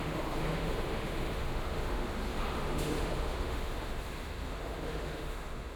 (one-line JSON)
{"title": "新竹縣游泳館, Zhubei City - Walk through the passage between buildings", "date": "2017-05-07 14:21:00", "description": "Walk through the passage between buildings, Traffic sound", "latitude": "24.82", "longitude": "121.02", "altitude": "33", "timezone": "Asia/Taipei"}